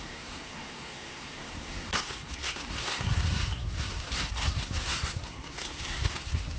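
A plastic bag of rice crinkling and rustling as it is squeezed and handled, starting about one and a half seconds in as a run of sharp crackles, with a low rumble underneath.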